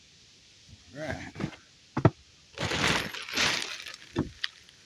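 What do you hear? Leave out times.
Scattered light clicks and knocks of hand tools and lumber being handled.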